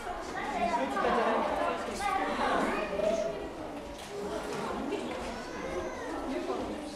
National amusement park, Ulaanbaatar, Mongolei - ape game
a game in a hall where by shooting toy apes rise on coluums
children's day, opening of the amusement parc